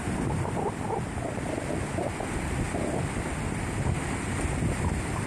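Wind blowing on the microphone over steady ocean surf.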